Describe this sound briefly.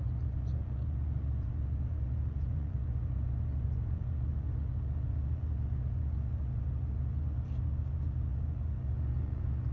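Steady low hum of an idling engine, unchanging throughout, with a few faint clicks.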